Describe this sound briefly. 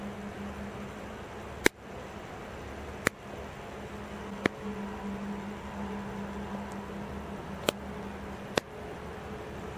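A camera's shutter-speed and ISO dial wheel clicking through its detents as the settings are changed.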